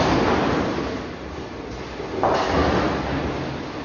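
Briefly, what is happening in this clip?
Bowling balls rolling down the lanes with a low rumble, broken by sharp thuds.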